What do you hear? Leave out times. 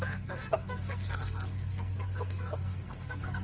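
Backyard flock of hens clucking.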